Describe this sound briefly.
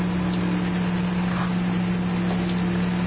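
A steady low drone of constant pitch over a wash of wind and water noise.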